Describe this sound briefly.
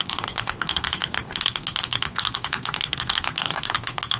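Steady fast typing on a Klein Mont Cervin custom mechanical keyboard with factory-lubed Kinetic Labs Candy Vanilla switches: a dense run of crisp key clacks, broken by a few short pauses.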